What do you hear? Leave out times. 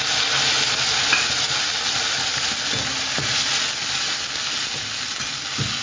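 Freshly ground tomato sizzling steadily in hot oil and whole spices in a stainless steel kadhai, with a metal spatula stirring it and knocking lightly against the pan a few times.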